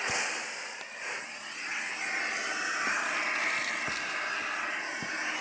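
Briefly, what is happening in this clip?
Vacuum cleaner running with its bare hose end sucking debris off cardboard.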